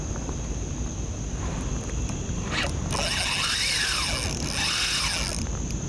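Spinning fishing reel zipping in two short rasping bursts, the first about three seconds in and the second just after, as line runs on or off the spool.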